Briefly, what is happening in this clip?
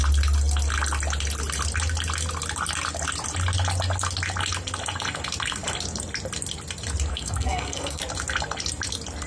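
Consul CWE13AB top-load washing machine filling.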